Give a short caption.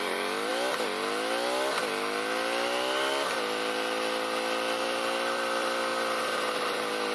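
Motorcycle engine running under way: the note holds steady, dips as the bike slows.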